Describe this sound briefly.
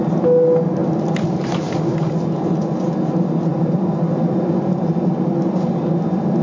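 Airbus A319 cabin noise while taxiing: the engines' steady hum and rumble.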